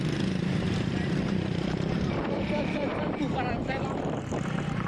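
Motorcycle engines running steadily at close range. From about two seconds in, men shout and call over the engine noise.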